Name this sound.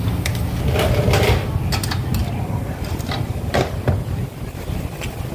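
baking tray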